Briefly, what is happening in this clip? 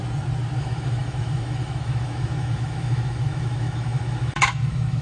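Steady low hum of an overhead exhaust hood fan running above a charcoal table grill.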